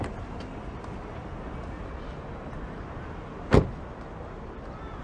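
A few short latch clicks near the start, then a car door shut hard once about three and a half seconds in, the loudest sound; the door belongs to a Jeep Wrangler. A steady hum of street traffic runs underneath.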